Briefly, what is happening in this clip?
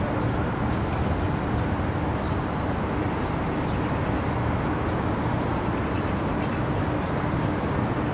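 Steady outdoor din of a dense crowd on a paved street, an even wash of noise with no distinct voices or steps standing out, under a faint steady hum.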